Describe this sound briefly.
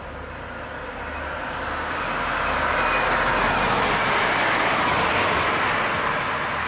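A vehicle passing by.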